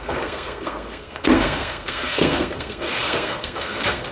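A cardboard shipping box is set down on a wooden workbench with a knock, then slid and shuffled into place across the wood. Two smaller knocks follow, about a second later and near the end, with scraping between.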